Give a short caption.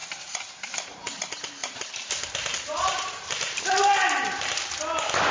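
Small-arms gunfire in a training firefight.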